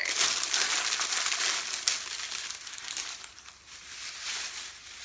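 Plastic packaging crinkling and rustling as it is opened and the wrapped items inside are handled, busiest for the first three seconds and thinning out after that.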